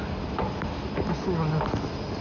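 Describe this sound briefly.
Indistinct voices in short snatches over a steady low hum.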